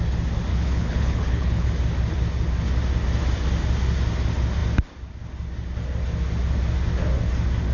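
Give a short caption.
A wooden river passenger boat's engine drones steadily under way, its low hum mixed with the rush of water and wind on the microphone.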